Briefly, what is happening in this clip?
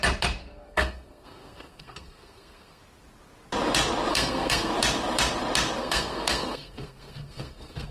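Hammer taps on the rivets of a rusty cast-iron charcoal iron, and bouts of steady electric drilling as the rivets are drilled out.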